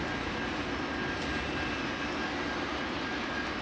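Diesel freight locomotives at the rear of a loaded stone train running away down the line: a steady engine drone and rail rumble with a faint, steady high whine over it.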